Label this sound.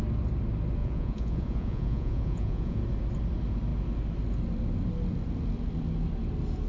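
car interior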